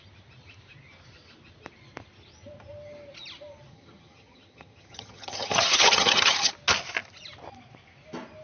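A page of a paper exam booklet being turned: a loud rustling flap about five seconds in, ending in a sharp snap. Faint bird chirps sound in the background.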